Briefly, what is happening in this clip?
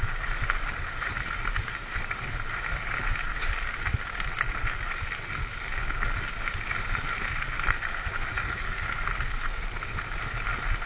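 Mountain bike rolling along a dirt singletrack, recorded from a chest-mounted GoPro: a steady rumble and hiss of the ride.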